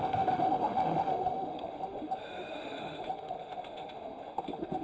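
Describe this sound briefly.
Scuba diver breathing through a regulator underwater: a hiss on each inhale.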